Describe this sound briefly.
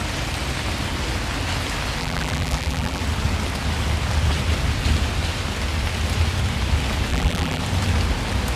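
Steady rain falling on leaves and foliage, a dense, even hiss of drops.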